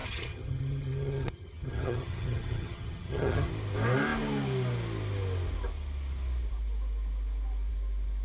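Subaru WRX's turbocharged flat-four through its stock exhaust with the factory mufflers still on. It is revved twice, the second rev higher, rising and falling, then settles into a steady low idle.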